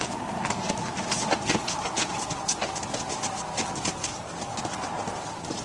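Hoofbeats of a Quarter Horse gelding walking on snow-covered ground: sharp, irregular clops and crunches, several a second.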